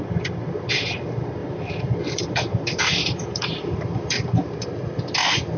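Scattered small clicks and a few short scrapes of hands handling parts and cables on a workbench, the loudest scrape near the end, over a low steady hum.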